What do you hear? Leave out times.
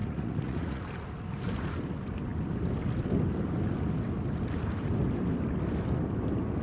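Wind rumbling on the microphone, a steady low noise with no clear engine tone.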